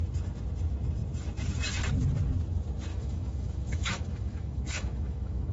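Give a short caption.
Rabbit eating hay.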